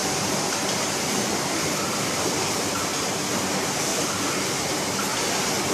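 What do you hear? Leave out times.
Rigid-box-making machines and conveyors running on a factory floor: a loud, steady mechanical din with no clear rhythm and no distinct strokes.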